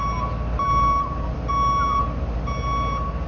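Forklift's warning beeper sounding a steady single-pitch beep about once a second as the truck drives past, with a low rumble underneath.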